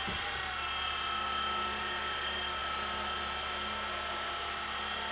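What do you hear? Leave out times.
E-flite SR120 micro RC helicopter flying indoors: a steady high electric-motor whine with rotor buzz, its pitch wavering slightly as the throttle and tail rotor are worked.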